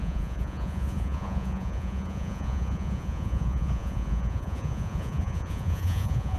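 Siemens Combino low-floor tram running past at close range: a steady low rumble of wheels on the street rails, with two sharp knocks about six seconds in and a faint high whine near the end.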